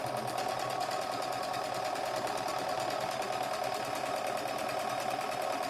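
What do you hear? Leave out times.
CNY E960 computerised sewing machine running at a steady speed, stitching an automatic buttonhole with fast, even needle strokes.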